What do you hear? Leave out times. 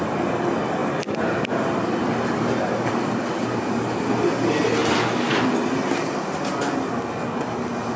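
A steady mechanical hum with a few faint clicks. It starts suddenly after a moment of silence.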